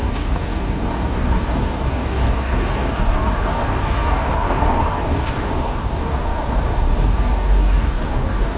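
Distant road traffic with a steady low rumble, and a faint hum that swells and fades about three and a half to four and a half seconds in.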